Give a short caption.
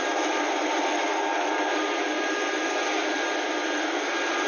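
Military turbine helicopter running on the ground with its rotor turning before takeoff: a steady rushing noise with a faint high whine.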